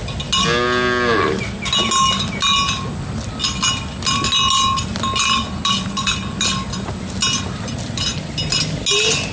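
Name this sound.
cattle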